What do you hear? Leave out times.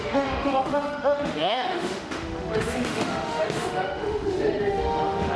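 Indistinct chatter of several voices in a large gym, broken by sharp slaps of boxing gloves landing on focus mitts, at irregular intervals.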